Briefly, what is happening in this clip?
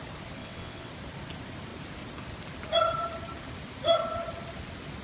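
Steady rain falling on paving, ground and foliage.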